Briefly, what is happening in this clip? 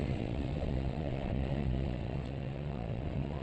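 Wind buffeting the microphone of a camera mounted outside a moving 2013 Jeep Wrangler JK, a steady low noise with the Jeep's engine running beneath it as it drives over soft beach sand.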